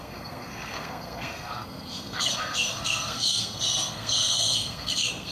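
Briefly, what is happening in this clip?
Great blue heron chicks' begging calls.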